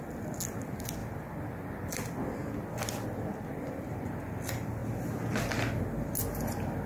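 Small scissors and a plastic power bank case being handled: a scattering of about seven sharp clicks and snips, irregularly spaced, the loudest about two seconds in.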